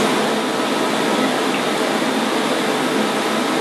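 Steady, even background hiss of a small room, with no distinct events.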